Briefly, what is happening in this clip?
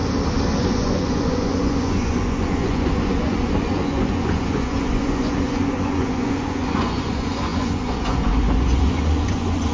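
Heavy diesel engines of a tracked excavator and a tipper truck running steadily, with a constant engine hum.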